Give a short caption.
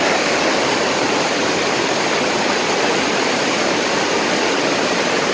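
Fast creek water rushing over rapids: a steady, unbroken rush that does not change.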